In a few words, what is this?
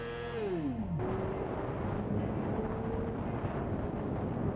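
motorcycle engine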